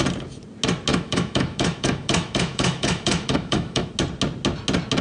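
Rapid, even tapping, about six taps a second: a white-chocolate-dipped marshmallow on a stick knocked against a metal spoon over a stainless saucepan to shake off the excess melted chocolate. A faint low hum runs underneath.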